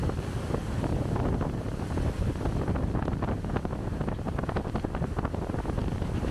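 Wind buffeting the microphone in a loud, low rumble, with a dense scatter of light, irregular taps and clicks through most of it.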